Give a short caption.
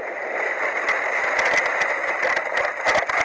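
Boat motor running under load as the boat pushes through and breaks thick lake ice.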